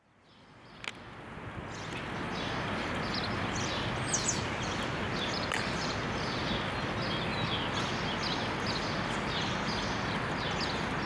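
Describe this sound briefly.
Outdoor ambience: a steady background hum with many small birds chirping, and now and then a single sharp click.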